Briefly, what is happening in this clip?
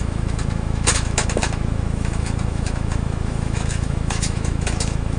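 Plastic bezel tabs on a Chromebook's display assembly clicking and snapping as they are pried loose by hand: a scatter of sharp clicks.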